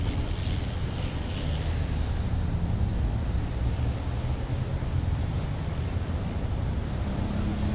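Motorcycle, his Honda Tornado, riding at road speed: wind rushing over the camera microphone over a low, steady engine drone and road noise.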